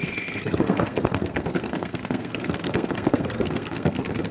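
Several paintball markers firing rapid strings at once: a dense, irregular crackle of shots, many per second, overlapping throughout.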